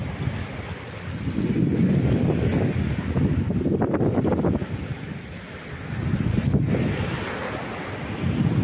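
Small waves breaking and washing up onto a sandy shore, with wind buffeting the microphone in gusts that swell twice.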